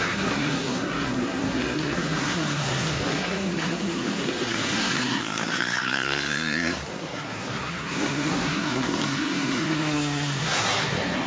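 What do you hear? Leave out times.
Several motocross bike engines revving hard as the bikes race past on a dirt track, their pitch rising and falling over and over as riders open and close the throttle and shift gears, with several engines overlapping.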